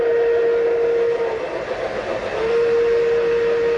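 Model steam locomotive's whistle blowing two long steady blasts, the first ending about one and a half seconds in and the second starting about a second later, over the rumble of the train running along the track.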